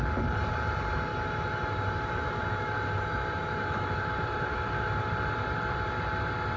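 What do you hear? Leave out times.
Steady electric hum with several fixed tones from an electric forklift as it lowers a heavy steel mold onto a wall-braced shelf; there is no creak, crack or thump from the shelf or its brackets.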